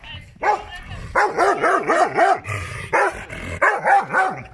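Shaggy grey dog barking repeatedly at a metal gate, a quick run of barks in the middle and a few spaced-out barks near the end.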